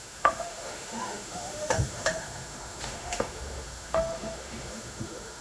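Hot oil sizzling faintly in a non-stick pan with a few whole spices and onion scraps left in it, while a wooden spoon knocks and scrapes against the pan several times.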